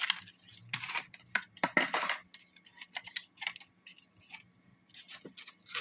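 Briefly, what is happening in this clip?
Packaging of a replacement phone battery being opened and handled: a cardboard box and plastic tray rustling and scraping, with light clicks and taps, in several bursts.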